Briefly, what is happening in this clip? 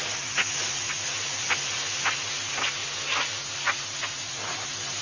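Pressure washer spraying a high-pressure water jet onto a truck's hood and fender.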